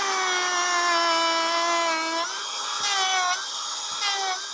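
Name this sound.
router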